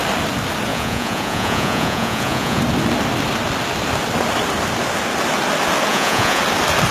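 Steady rushing of a rain shower and wind through the trees, an even hiss with no breaks.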